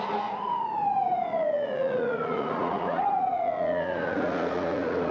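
Fire engine siren wailing: its pitch sweeps up quickly, then falls slowly over two to three seconds, and repeats about every three seconds.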